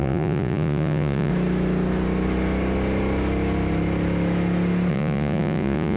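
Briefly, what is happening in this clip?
Race car engine heard from inside the car while it laps a short oval.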